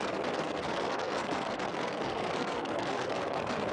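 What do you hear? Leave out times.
Steady rush of wind and road noise from a moving vehicle, picked up by an onboard camera's microphone.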